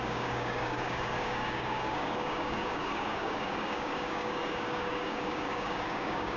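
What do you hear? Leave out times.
Inside a Tobu 30000 series electric train running between stations: a steady rumble of wheels on rail with a few faint steady motor tones.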